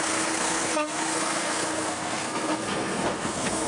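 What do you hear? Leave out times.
Narrow-gauge passenger train running, a steady hum under a general rumble.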